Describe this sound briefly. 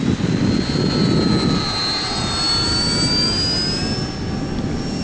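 Electric brushless outrunner motor (3015, KV1700) and propeller of an FMS 800mm T-28 Trojan RC plane whining in flight.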